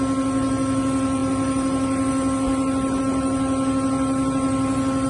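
Metal lathe running with its four-jaw chuck turning slowly: a steady hum with a few fixed pitches.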